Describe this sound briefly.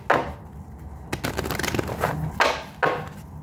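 A deck of tarot cards being shuffled by hand.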